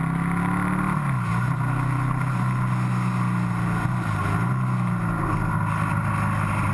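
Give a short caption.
Motorcycle engine heard from a camera mounted on the bike while riding, its note rising and falling several times with the throttle through the bends, over a steady rush of wind and road noise.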